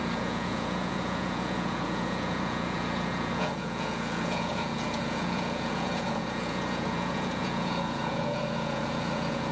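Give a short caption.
Ventrac tractor running with its Tough Cut brush-cutter deck engaged, a loud steady drone as it mows through overgrown brush and tall grass.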